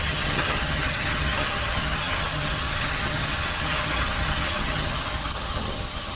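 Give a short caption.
Chopped vegetables sizzling as they stir-fry in a metal wok over a gas burner, a steady frying hiss.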